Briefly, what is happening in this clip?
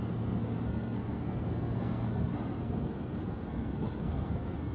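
Vehicle interior noise while driving: a steady low engine hum with road and wind noise, heard from inside the cabin.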